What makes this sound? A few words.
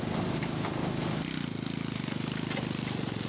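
engine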